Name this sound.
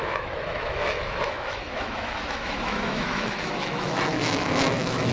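jet engine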